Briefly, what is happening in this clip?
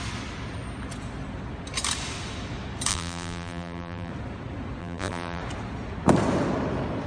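Sharp clacks and thuds of an honour guard's rifle drill: rifles slapped and grounded and boot heels striking the stone floor.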